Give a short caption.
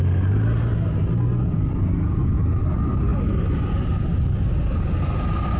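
Road traffic close by: vehicle engines running with tyre and street noise.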